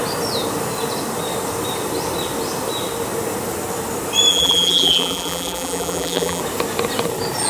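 Small wild birds chirping over a faint steady wash of water. About halfway through comes a short, level, high whistled call, the loudest sound, followed by a few faint ticks near the end.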